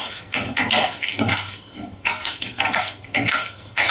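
Irregular clicks, taps and scrapes of a slotted metal spatula stirring mustard seeds and urad dal frying in oil in an unglazed clay pot.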